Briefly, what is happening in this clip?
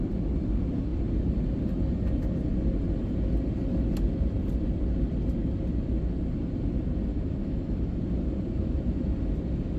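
Airbus A321neo cabin noise on approach: a steady low rumble of airflow and the Pratt & Whitney geared turbofan engines, with faint steady whining tones over it, heard from inside the cabin.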